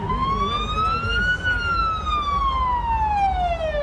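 Police car siren wailing in a slow rise and fall: it climbs for about a second and a half, falls for about two and a half seconds, then starts climbing again near the end, signalling a car to pull over. A low rumble of engine and road noise runs underneath.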